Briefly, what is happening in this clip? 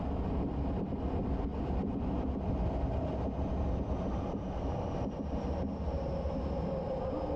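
Tokyo Metro 10000 series subway train running through a tunnel, heard from inside the car: loud, steady wheel and running noise.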